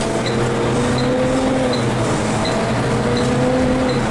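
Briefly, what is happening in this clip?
Cabin sound of a Volvo B12M bi-articulated city bus under way: the diesel drones steadily, with a whine that slowly rises and falls in pitch as the bus speeds up and eases off.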